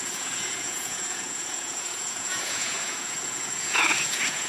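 Steady high-pitched drone of insects, such as cicadas or crickets, over faint outdoor hiss, broken about four seconds in by a brief sharp squeak and a smaller one just after.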